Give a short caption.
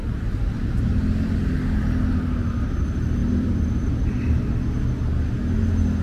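City street traffic: car engines running and passing, with a steady low rumble.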